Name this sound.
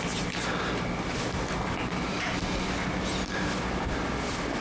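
utility knife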